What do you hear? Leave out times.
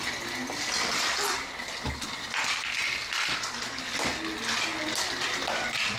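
Plastic Trackmaster toy trains and track pieces clattering and clicking against each other and the table as they are handled: an irregular run of sharp knocks and rattles.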